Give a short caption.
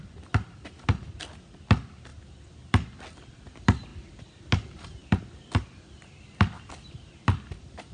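A Spalding basketball being dribbled, with between-the-legs and behind-the-back moves.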